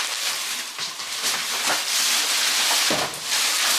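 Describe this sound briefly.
Plastic shopping bag rustling and crinkling as things are unpacked from it on a kitchen counter.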